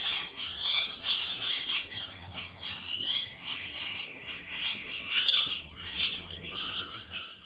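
A busy chorus of many small birds chirping and twittering at once, high-pitched and overlapping, fading out right at the end.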